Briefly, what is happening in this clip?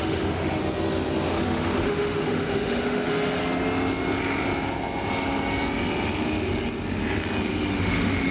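Offshore racing powerboats accelerating past one after another, their big marine engines running loud with pitch that rises and falls as each boat goes by.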